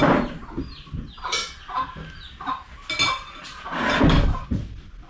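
Chickens clucking with short, high calls, and one loud thump a little over four seconds in.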